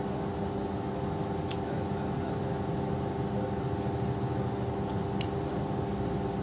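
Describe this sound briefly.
Large steel scissors snipping wool yarn.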